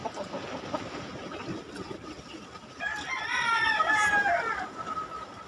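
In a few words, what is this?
rooster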